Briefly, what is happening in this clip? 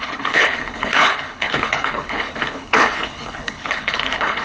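Cardboard door of a Milka chocolate advent calendar being picked and torn open with fingernails: a run of scratching and crinkling.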